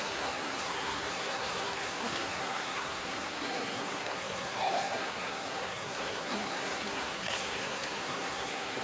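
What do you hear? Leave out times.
Steady, even wash of indoor swimming-pool noise: water splashing from swimmers racing breaststroke, echoing in a large pool hall. A couple of brief faint voices call out along the way.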